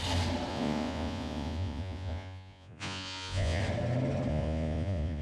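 The 289 V8 of a 1965 Ford Fairlane being cranked on a cold start with its choke held open, turning over and trying to catch. The sound breaks off sharply about two and a half seconds in and resumes. This first try doesn't keep the engine running.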